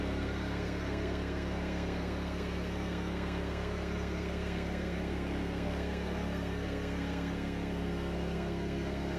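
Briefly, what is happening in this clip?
Wood-Mizer portable band sawmill running steadily under load as its band blade cuts through two cedar cants, making boards.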